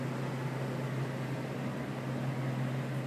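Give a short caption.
Steady low hum with an even hiss of moving air from a running fan.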